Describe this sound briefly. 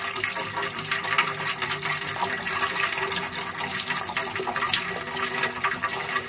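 A thin stream of water from the drain port of a tankless water heater's isolation valve pouring steadily into a galvanized metal bucket as the heater's line is drained.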